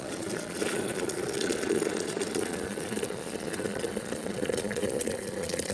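Boiled water poured from a kettle into a stainless steel pot: a steady splashing stream whose pitch rises slowly as the pot fills.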